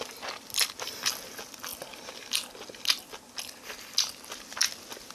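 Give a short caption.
Close-miked chewing of a mouthful of namul bibimbap (rice mixed with seasoned vegetables).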